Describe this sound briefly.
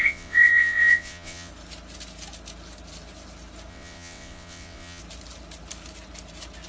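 A person whistling.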